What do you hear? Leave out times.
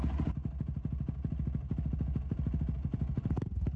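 2005 Yamaha YZ450F's 450 cc single-cylinder four-stroke engine, with an FMF silencer, being kick-started.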